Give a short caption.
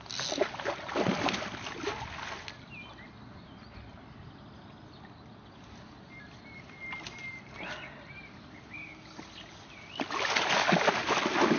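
Fly reel's click-and-pawl drag ratcheting in about five bursts as a hooked brown trout is played, with the fish splashing at the surface.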